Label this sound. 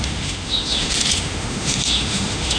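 bird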